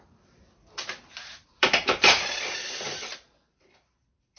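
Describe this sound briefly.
Metal tools and parts clinking and being handled.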